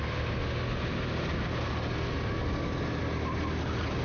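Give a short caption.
Go-kart engine running hard on track, its pitch rising and falling over and over with the throttle through the laps, over a steady rushing noise.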